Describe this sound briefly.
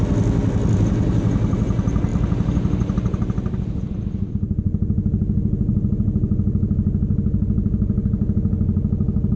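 Lanz Bulldog D6516's single-cylinder two-stroke hot-bulb engine running under load while mulching a pasture, a rapid, even beat.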